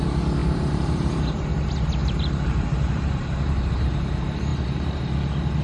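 Low, steady rumble of a running engine, with a steady hum, and a few faint high-pitched ticks about two seconds in.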